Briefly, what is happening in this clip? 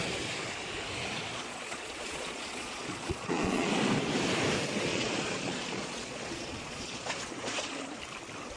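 Small sea waves washing in over a rocky shore and surging through a narrow channel between the rocks, the rush of water swelling and falling back several times.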